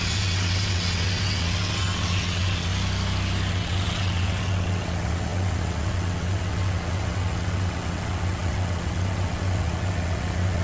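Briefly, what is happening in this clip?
Wire-feed welder crackling while welding steel on a mower deck.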